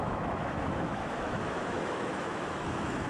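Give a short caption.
Jet engines of a Boeing 737 MAX 8 running at takeoff thrust as it lifts off the runway.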